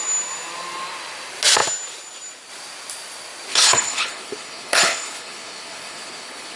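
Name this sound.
tool strikes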